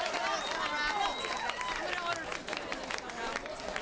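Crowd of people talking over one another in a bar, several voices at once, with a few scattered claps.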